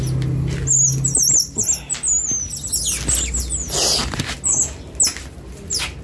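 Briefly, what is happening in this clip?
Baby otters calling with high, wavering chirps and squeaks, the calls of hungry pups, in two spells.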